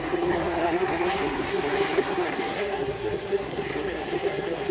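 Late model stock cars racing past at full throttle, their V8 engines giving a steady, loud note that climbs slowly in pitch.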